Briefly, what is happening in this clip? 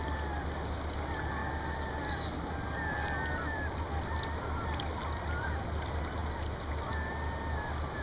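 Birds calling again and again in short wavering notes.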